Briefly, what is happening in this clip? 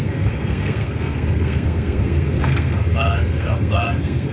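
Steady low rumble of a twin-engine jet airliner taxiing on the ground, heard from inside the passenger cabin.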